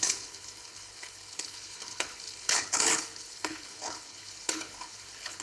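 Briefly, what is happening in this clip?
Shredded boiled chicken going into a pot of onion, tomato and ginger-garlic paste frying in oil: a steady sizzle.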